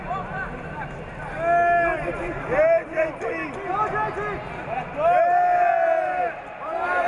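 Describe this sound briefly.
Coaches and spectators shouting at a grappling match, their raised voices rising and falling in short calls.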